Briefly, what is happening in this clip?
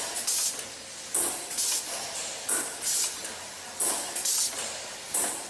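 Soontrue ZL300 vertical form-fill-seal powder packing machine running.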